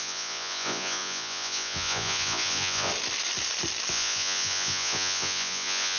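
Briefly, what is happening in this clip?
Veal medallions in a mushroom and onion sauce sizzling in a frying pan, stirred with a wooden spoon that scrapes and knocks against the pan.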